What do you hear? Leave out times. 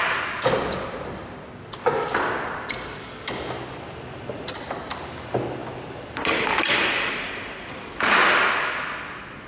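Electro-mechanical baboon automaton at work: irregular clicks and knocks of its wooden cups, metal levers and mechanism on the wooden tabletop.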